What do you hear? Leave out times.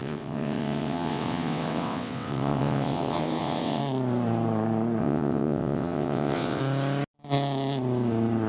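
Rally car four-cylinder engines, a Proton Satria among them, revving hard and falling away through gear changes and lifts as the cars slide through a loose gravel stage, with tyres scrabbling on the dirt.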